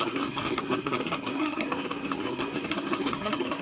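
1973 Evinrude 65 hp two-stroke outboard idling steadily on a hose-fed flusher, out of the water.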